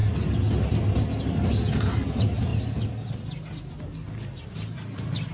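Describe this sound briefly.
Chickens clucking and chicks peeping, many short high calls, over a steady low hum.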